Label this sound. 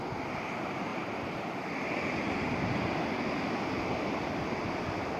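ocean waves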